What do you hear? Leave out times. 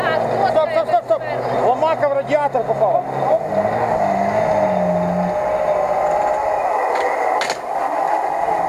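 Off-road 4x4 engine revving hard while the vehicle churns through deep mud, its pitch climbing and dropping repeatedly.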